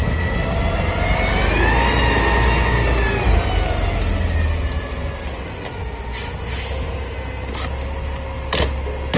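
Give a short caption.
Mack LEU CNG garbage truck pulling up.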